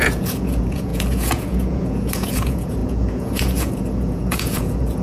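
A stack of basketball trading cards being flipped through by hand, one card at a time: faint, sharp flicks and slides of card on card, about once a second.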